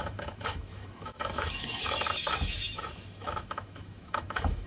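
Small Japanese carving knife paring waste wood off the edge of a wooden model-ship cant frame: a series of light, irregular clicks and short scrapes, with a longer shaving stretch about two seconds in.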